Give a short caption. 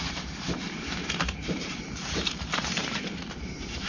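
Plastic sheeting crinkling and rustling in faint, irregular bursts under a hedgehog's feet as it scurries across.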